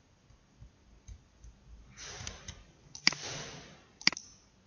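Two sharp computer mouse clicks about a second apart, with a soft hiss before and between them.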